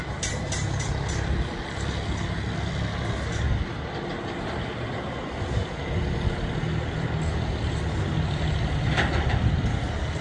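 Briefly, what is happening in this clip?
A steady low rumble, with scattered sharp taps and clinks of bricklayers' trowels on fired clay bricks.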